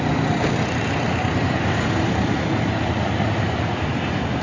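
Steady outdoor beachfront ambience: an even, low rumble of noise with no single sound standing out.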